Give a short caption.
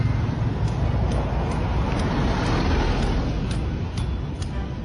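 Road traffic: motor vehicles passing one after another, each swelling and fading over a steady low engine rumble, with scattered light clicks.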